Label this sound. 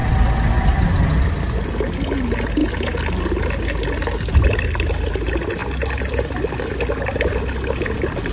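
running water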